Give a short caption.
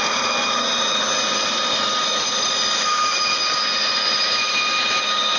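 Bandsaw running and cutting freehand through a block of timber for a scarf joint: a steady whine of several held tones over a hiss.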